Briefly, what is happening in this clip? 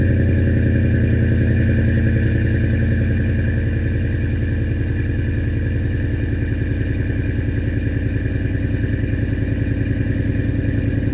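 Ford F-150's 5.4-litre three-valve V8 idling through a Flowmaster 40 Series muffler just after a cold start.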